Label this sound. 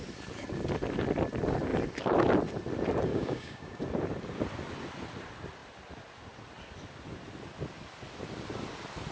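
wind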